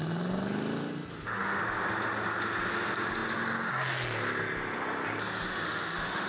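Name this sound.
sports car engine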